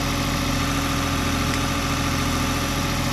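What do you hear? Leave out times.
Ford 555 backhoe's diesel engine running steadily while the extended hoe works, its note shifting slightly a couple of times.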